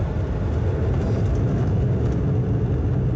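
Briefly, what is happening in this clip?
Cabin noise of an Embraer 175's GE CF34-8E turbofan engines, heard from a window seat while taxiing: a steady low hum with a few steady whining tones.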